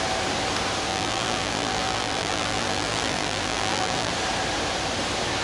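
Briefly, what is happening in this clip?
Steady, even rushing noise of an indoor swimming pool, water movement mixed with air handling, with a faint steady hum in it.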